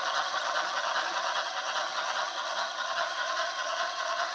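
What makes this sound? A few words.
model train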